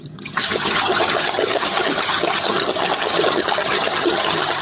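A brush scrubbing a plastic toy dump truck in a tub of thick muddy water: rapid wet scrubbing and splashing that starts about half a second in.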